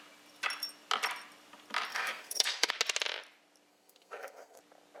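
Light clattering and rattling of a small cat toy batted by a cat across hard surfaces. Separate knocks come first, then a quick run of sharp clicks about two seconds in, and softer scraping near the end.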